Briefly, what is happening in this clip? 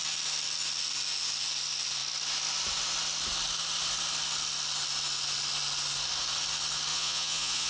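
Angle grinder with a flap disc grinding the steel teeth of a hedge trimmer blade set to sharpen them. The grinder's motor holds a steady note under the continuous grinding noise of the disc on the steel.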